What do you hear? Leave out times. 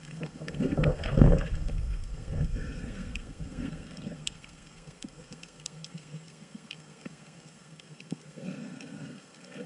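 A snorkeler breathing slowly through a snorkel, heard from a camera held underwater.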